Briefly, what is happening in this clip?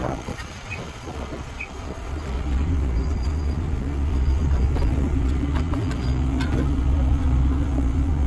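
Paving machinery with a diesel engine running, a heavy low rumble, most likely the asphalt finisher at work.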